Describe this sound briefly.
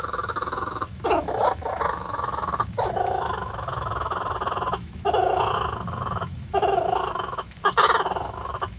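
Laughing kookaburra calling.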